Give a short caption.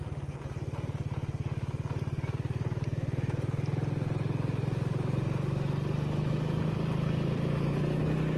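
Small motorcycle engine running under way, with wind and road noise rushing over the microphone.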